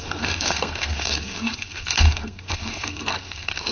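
Plastic wrapping on a hockey trading-card retail box crinkling and tearing as it is pulled open by hand, with one sharp snap about two seconds in.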